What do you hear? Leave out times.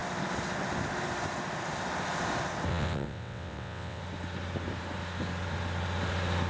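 Engine-driven machinery running steadily outdoors.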